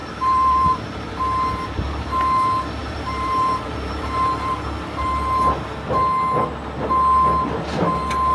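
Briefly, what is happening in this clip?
75-ton heavy rotator tow truck backing up during a multi-point turn.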